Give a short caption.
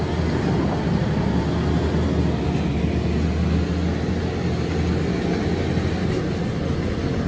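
A vehicle engine running steadily under load, its pitch rising and falling as it works.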